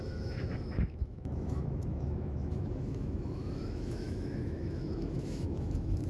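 Steady low rumble of road and engine noise heard inside a moving car, with one sharp knock about half a second in.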